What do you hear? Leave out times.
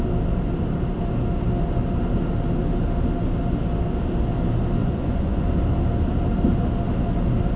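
Automatic car wash heard from inside the car's cabin: a steady mechanical rumble and hum of the wash machinery with water and foam spraying over the body and glass.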